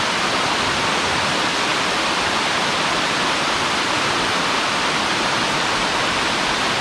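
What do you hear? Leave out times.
Steady rush of a stream running over rocks and small rapids.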